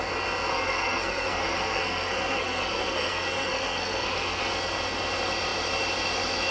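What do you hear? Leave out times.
Wood lathe running steadily with a skew chisel making light finishing cuts on a small maple bottle stopper: an even motor hum and whine with a soft, shifting cutting hiss.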